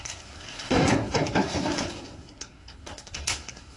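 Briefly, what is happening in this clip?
Handling noise from a wall-mounted network wiring panel as a network switch and its cables are worked loose and pulled out.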